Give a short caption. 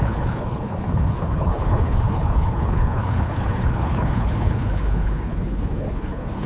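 City street traffic heard from a moving bicycle.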